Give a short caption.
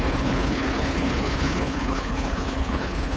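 Diesel engine of a Volkswagen dump truck running steadily while it spreads stone chippings.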